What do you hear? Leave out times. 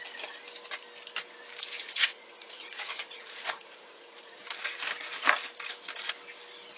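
Unpacking a printer by hand: plastic wrapping and polystyrene packing rustling and squeaking, with frequent clicks and knocks as the printer's plastic covers are handled.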